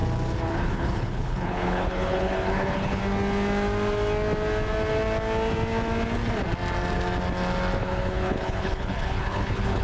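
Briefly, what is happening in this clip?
Spec Miata's four-cylinder engine heard from inside the cabin at race pace.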